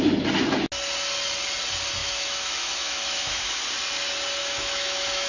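Robot vacuum cleaner running with a steady whine over a hiss. Before it, a louder stretch of low, busy noise cuts off abruptly about half a second in.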